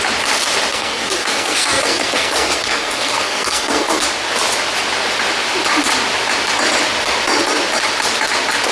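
Boxing gloves punching a free-standing reflex bag on a spring stand: a fast, irregular run of sharp hits.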